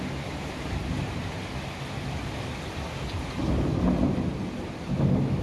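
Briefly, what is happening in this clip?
Thunderstorm.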